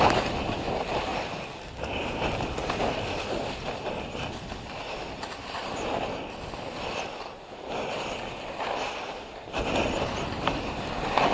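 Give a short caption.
Skis swishing and scraping through chopped-up snow in a run of linked turns.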